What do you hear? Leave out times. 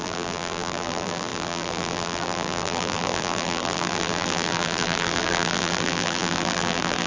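Water running through a concrete culvert, with a few knocks from the aluminum canoe being moved through it.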